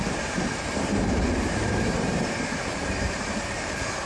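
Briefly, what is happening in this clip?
Passenger train passing at speed, with irregular wheel knocks over the rails and a steady rushing noise.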